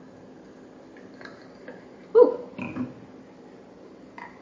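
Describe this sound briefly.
A mostly quiet room with a faint steady hum.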